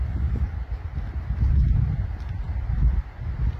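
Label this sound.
wind noise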